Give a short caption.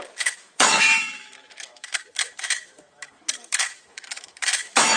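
Gunshots in a cowboy action shooting stage, each answered by the ring of hit steel targets.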